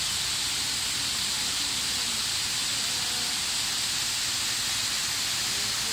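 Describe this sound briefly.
Steady rush of falling water from a waterfall and the overflow pouring over a small concrete weir.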